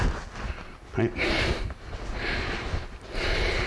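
Soft rustling and shuffling of people moving on a training mat, in three short swells of noise.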